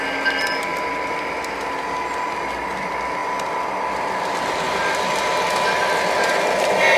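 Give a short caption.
Lionel Metro-North four-car model train running along its track.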